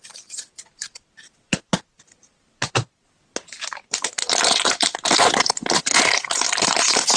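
A few light clicks and two sharper knocks, then from about halfway a foil trading-card pack (2020-21 Select Basketball) being torn open and its wrapper crinkled continuously in the hands.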